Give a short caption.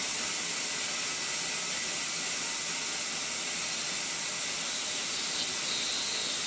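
Sawmill band saw resawing a sal wood beam: a loud, steady high hiss of the blade cutting through the timber, with no letup.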